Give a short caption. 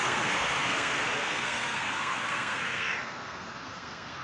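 Highway traffic: cars, trucks and buses passing close by, the tyre and engine noise swelling and fading as each vehicle goes past.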